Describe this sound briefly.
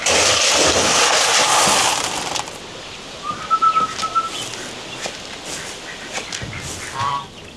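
Farm animals calling.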